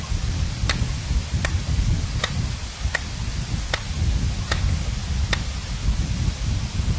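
Rock hammer striking stone in a steady rhythm, sharp taps about every three-quarters of a second, eight of them before they stop near the end, over a constant low rumble.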